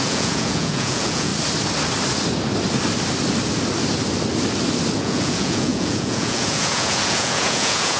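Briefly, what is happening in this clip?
Steady rush of wind on the microphone mixed with water rushing along the hull of a wooden runabout under way on the lake.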